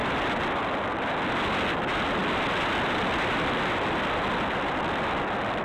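Steady, loud rush of airflow over the microphone of a camera mounted under the wing of an RC model motor glider in flight, with no clear motor tone standing out.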